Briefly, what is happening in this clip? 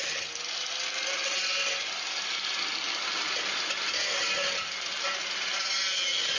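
Cordless grinder with a cutting disc cutting through the car's steel frame rail: a loud, continuous grinding.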